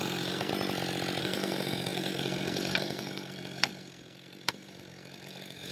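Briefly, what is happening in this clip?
Husqvarna 560XP two-stroke chainsaw cutting into a standing tree trunk at full throttle in three long spells, its pitch sagging and recovering as the chain bites into the wood. It drops much quieter between the cuts.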